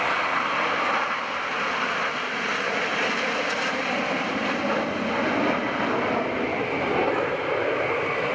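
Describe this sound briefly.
Jet engines of two F/A-18 Hornets (General Electric F404 turbofans) flying overhead in a slow, gear-down formation pass: a loud, steady jet rumble.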